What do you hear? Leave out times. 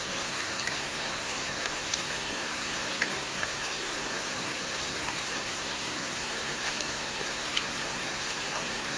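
Snowmelt dripping from a snow-covered log into a shallow stream: scattered small plinks at irregular times over a faint, steady trickle of water.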